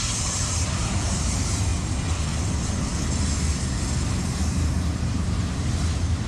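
Freight train of enclosed autorack cars rolling steadily past, a continuous low rumble of steel wheels on rail. A high hiss fades out within the first two seconds.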